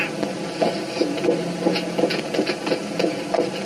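A cat meowing, with a few light taps.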